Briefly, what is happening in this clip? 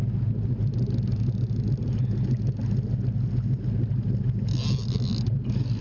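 Boat motor running steadily with a low rumble.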